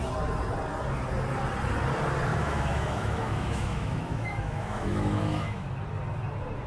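City street ambience: road traffic running steadily alongside, with the voices of passers-by.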